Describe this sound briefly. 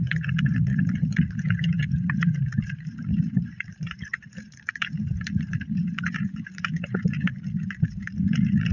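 Muffled water sloshing and gurgling, rising and falling unevenly, with short clicks scattered throughout.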